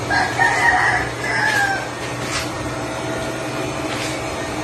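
A rooster crowing once, a call of about a second and a half that falls in pitch at the end, over a steady low hum. A couple of faint clicks follow.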